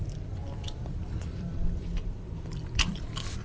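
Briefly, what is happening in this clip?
Close-up chewing and sucking on a tilapia head cooked in gulai curry: wet mouth clicks and smacks.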